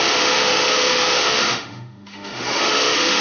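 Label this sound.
sewing machine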